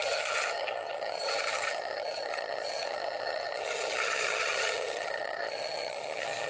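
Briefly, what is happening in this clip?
Electric motors of radio-controlled Huina construction models whining steadily.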